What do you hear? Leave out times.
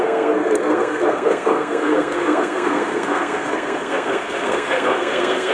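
Lionel O-gauge model freight cars rolling over three-rail track, a steady loud rumble and clatter of wheels.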